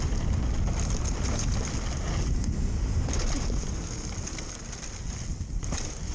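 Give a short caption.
A downhill mountain bike running fast down a dirt trail. Wind buffets the action camera's microphone over the rumble of the tyres, and there are a few sharp knocks as the bike clatters over bumps.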